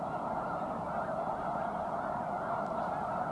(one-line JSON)
{"title": "Bosque Del Apache Wildlife Refuge, New Mexico - Sandhill Cranes and Geese at Bosque Del Apache Refuge in New Mexico", "date": "2019-01-20 16:00:00", "description": "Wildlife refuge with 1000's of sandhill cranes and geese stopping by these ponds during their winter migrations. Recorded on a Zoom handheld.", "latitude": "33.80", "longitude": "-106.88", "altitude": "1371", "timezone": "America/Denver"}